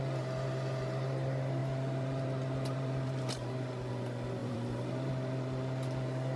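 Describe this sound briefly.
Bobcat E10 mini excavator's three-cylinder diesel engine running steadily while digging.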